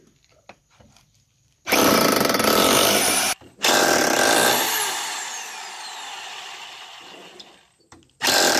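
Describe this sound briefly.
Corded rotary hammer drill boring fixing holes into a painted masonry wall, run in bursts.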